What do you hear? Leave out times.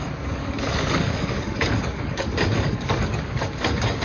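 Automated side-loader garbage truck running close by, its diesel engine rumbling as it moves alongside the curb.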